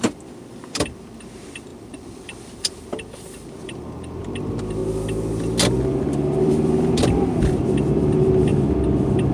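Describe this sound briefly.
Car engine and road noise heard from inside the cabin. It starts with a few sharp clicks and knocks.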